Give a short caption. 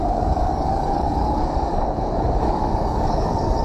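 Go-kart running at speed, heard from the driver's seat.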